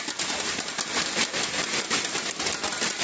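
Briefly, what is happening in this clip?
A crowd clapping and beating inflatable thunder sticks: a dense, continuous clatter of sharp claps.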